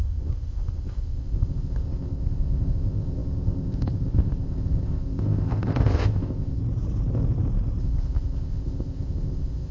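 Steady low road and engine rumble inside a Maruti Suzuki WagonR's cabin as it drives over a broken, patchy road, with scattered knocks and rattles from the bumps and a louder rustling jolt about five and a half seconds in.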